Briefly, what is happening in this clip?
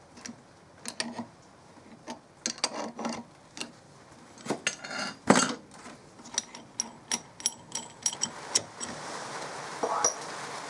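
Spanner turning the clamp nuts and steel clamp bars being lifted off a mild-steel cylinder block: a string of irregular metal clinks and knocks.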